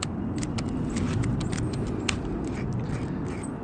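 A dinner fork scraped against the grain of a fish's scales, scaling it: quick, irregular scratchy strokes as the scales flick off, the sharpest one about two seconds in.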